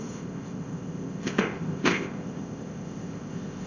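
Three sharp plastic clicks from felt-tip pens being handled while switching pens: two close together about one and a half seconds in, then one more half a second later, over faint room hiss.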